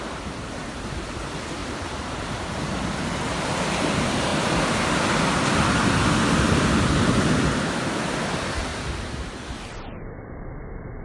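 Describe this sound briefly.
Pacific Ocean surf breaking and washing up the beach.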